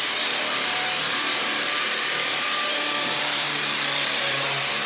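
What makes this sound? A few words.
motor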